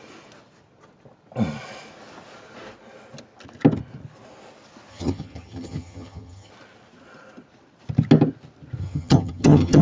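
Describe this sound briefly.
Hand tools working at a shower drain fitting and the floor opening around it, from underneath: a few separate knocks.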